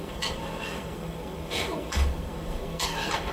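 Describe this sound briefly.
Metal spatula clicking and knocking against a stovetop griddle as pancakes are turned and lifted: about half a dozen sharp clicks, two of them louder with a dull thump, over a faint steady hum.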